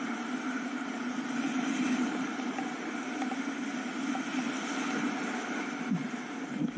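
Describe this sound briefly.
Rushing whitewater rapids heard close up from a kayak through an action camera's waterproof housing, a steady loud hiss and roar with low rumbling buffets as water and spray hit the camera.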